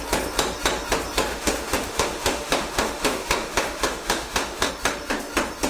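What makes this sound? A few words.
power hammer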